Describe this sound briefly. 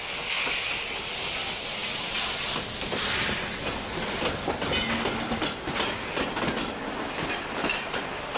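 A steam train passes close by: steam hissing from the locomotive as it comes up.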